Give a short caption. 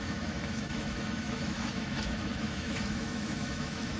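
Chicken pieces simmering in a thick, reducing sauce in a pot, with a steady machine-like hum over the bubbling and a few light clicks of chopsticks against the pot.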